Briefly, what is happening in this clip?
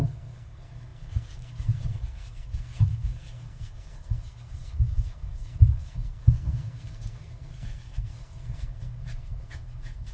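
Soft, uneven scratchy rubbing of a polishing sponge scrubbing silver polish over the base of a silver-plated creamer to lift tarnish, with dull low thumps from handling.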